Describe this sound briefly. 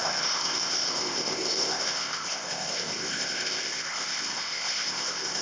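Hornby OO-gauge model 0-4-0T tank locomotive running round its track: a steady whirring and fine rattling from its small electric motor, gears and wheels on the rails.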